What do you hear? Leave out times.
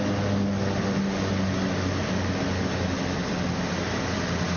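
Twin Otter's turboprop engines and propellers during the landing roll-out.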